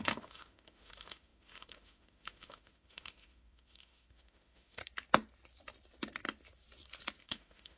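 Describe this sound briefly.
Hands crushing and crumbling blocks of powdery chalk: a steady run of irregular soft crunches and crackles, with a few sharper, louder snaps.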